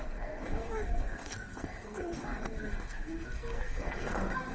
Cantina Aurora - Convivio 3 #foodgallery
#foodgallery
Apri bene la bocca - Convivio 3